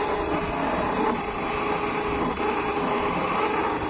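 DeWalt DCD777 20V brushless drill-driver running a rotary rasp bit at high speed, grinding steadily into plywood. The bit bounces and chatters as it meets the alternating grain of the plywood plies.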